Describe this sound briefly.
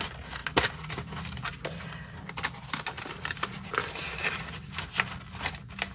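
Hands handling paper and small objects on a table: soft paper rustling with irregular light clicks and taps.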